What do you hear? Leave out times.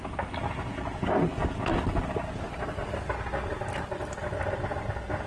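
Light scattered clicks, knocks and small water sounds from fingers handling a tomato in a bowl of hot water, over a faint steady background hum.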